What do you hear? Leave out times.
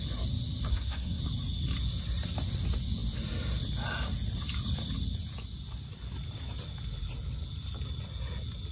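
A steady chorus of night insects keeps up a continuous high chirring.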